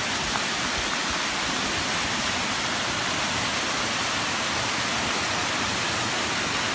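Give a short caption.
Water pouring over a stepped limestone spillway into a pool: a steady, even rushing.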